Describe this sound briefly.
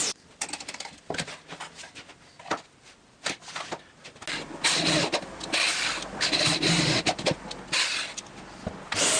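Cordless drill turning a 19 mm carbide-tipped Forstner bit in a drill guide, boring dog holes into a hardwood workbench top.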